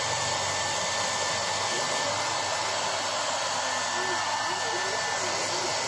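Hair dryer (blower) running steadily: an even rush of air with a thin, steady whine at a constant level, used to dry a freshly bathed shih tzu.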